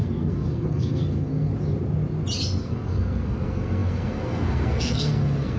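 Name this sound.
engine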